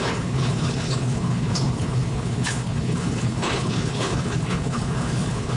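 Small crunches and clicks of a Tim Tam chocolate biscuit being bitten and handled, with one sharper click a little under two and a half seconds in, over a steady low hum.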